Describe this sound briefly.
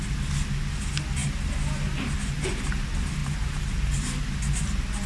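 Pencil writing on squared notebook paper: faint scratching strokes and small ticks as a line of handwriting is written.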